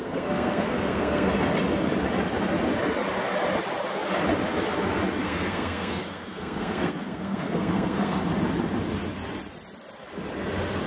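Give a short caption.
CSX freight train's cars rolling past: a steady rumble of steel wheels on the rails, swelling and easing, with short high-pitched wheel squeals now and then.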